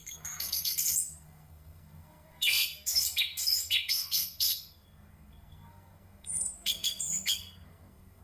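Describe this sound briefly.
Orange-headed thrush singing.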